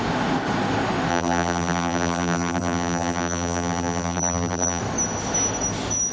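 Industrial conveyor and its drive running, a steady mechanical hum. From about halfway, short high-pitched chirps repeat about three times a second.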